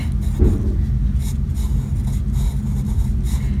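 Drawing pencil shading on a paper Zentangle tile: a run of short, light scratching strokes of graphite on paper.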